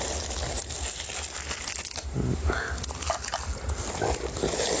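Crinkling and rustling of plastic-wrapped sweets as they are handled and set down, with short irregular crackles and clicks.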